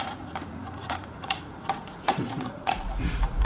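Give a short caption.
Scissors cutting through a sheet of paper.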